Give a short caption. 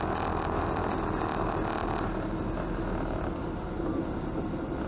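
Semi-truck's diesel engine running steadily, heard from inside the cab as the truck moves slowly.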